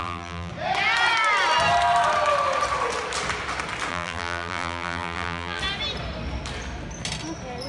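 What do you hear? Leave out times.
Basketball gym during a youth game: a ball bouncing on the hardwood floor and sneakers squeaking.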